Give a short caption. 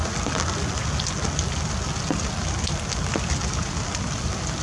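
Light rain with scattered drops pattering irregularly.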